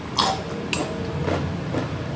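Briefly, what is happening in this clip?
Crunchy tortilla chips being bitten and chewed close to the microphone, in a run of sharp, crackly crunches and clicks.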